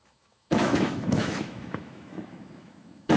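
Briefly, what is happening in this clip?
Nine-shot consumer fireworks cake firing.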